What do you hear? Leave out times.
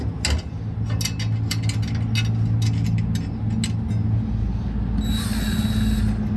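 Cordless drill running in bursts against a solar attic fan's metal mounting bracket, driving the fasteners that hold the fan in place.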